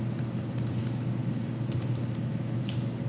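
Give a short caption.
Scattered, irregular clicks of typing on a laptop keyboard over a steady low room hum.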